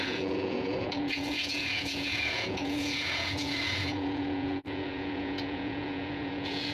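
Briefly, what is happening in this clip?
Wood lathe running with a steady motor hum while a hand-held turning tool cuts and scrapes the spinning wooden blank in repeated strokes.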